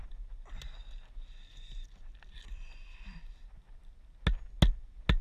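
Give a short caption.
Claw hammer driving roofing nails by hand into asphalt shingles: scattered single strikes.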